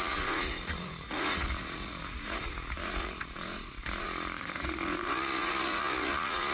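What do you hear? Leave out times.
Pit bike's 150cc single-cylinder engine ridden hard, revving up and falling back again and again, its carburettor fitted with too small an idle jet. Wind rushes over the helmet-mounted camera throughout.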